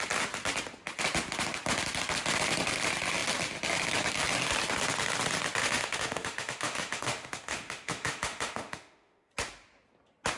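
A string of firecrackers (ladi) going off on the ground: rapid, continuous bangs for about nine seconds that thin out, then two single loud bangs near the end.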